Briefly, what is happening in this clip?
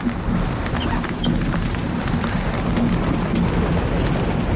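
Wind buffeting the microphone over the rush of the sea as a sailing yacht moves through rough water.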